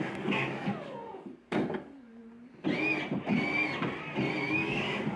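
Power Wheels Corvette Stingray ride-on toy car's electric drive motors and gearboxes whining as it drives. After a click, it stops for a moment about two seconds in, then starts again with a wavering whine.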